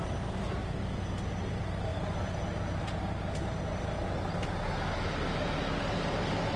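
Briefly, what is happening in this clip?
Sentosa Beach Tram, an articulated road tram, driving along: a steady low engine rumble with road noise, heard from the open-sided rear carriage, with a few light ticks.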